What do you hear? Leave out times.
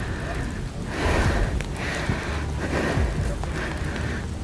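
Steady rain hiss, with fabric rustling and brushing close to the microphone in an uneven rhythm as the wearer moves.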